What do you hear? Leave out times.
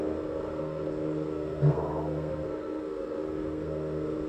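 Steady low background hum.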